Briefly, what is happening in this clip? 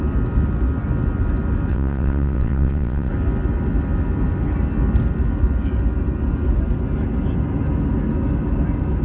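Airbus A320's CFM56 turbofan engines at takeoff thrust, heard inside the cabin just behind the wing, through the takeoff roll, lift-off and climb. A steady loud rumble with a buzzing whine of many steady fan tones over it.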